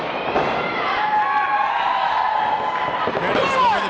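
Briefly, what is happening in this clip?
Voices calling out and talking indistinctly around a wrestling ring.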